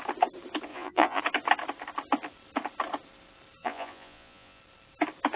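Computer keyboard keys clicking faintly in quick, irregular runs as shell commands are typed, with a pause of about a second before a last short run near the end.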